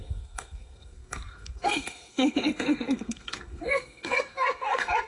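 Two women laughing and exclaiming, with sharp hand claps scattered through.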